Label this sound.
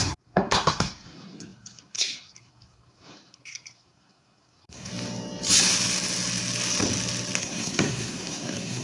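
grater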